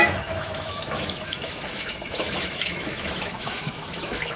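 Tap water running into a plastic basin of cold water in a stainless-steel sink while hands swish blanched mulberry leaves about in it. There is one sharp knock just after the start.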